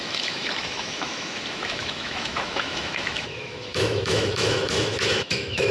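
A hammer driving fence staples to tack a wire livestock panel back onto a wooden post: after a few seconds of faint rustling, quick blows start about four seconds in, roughly three a second, with the panel ringing under them.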